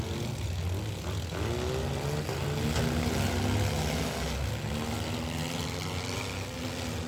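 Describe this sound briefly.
Several compact demolition-derby cars' engines running at once, revving up and down in overlapping rises and falls over a deep rumble as the cars manoeuvre and ram each other.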